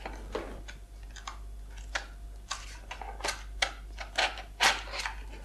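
Moulded plastic packaging tray being handled as a wireless charging pad is lifted out of it: scattered light clicks and plastic crackles, a few to each second.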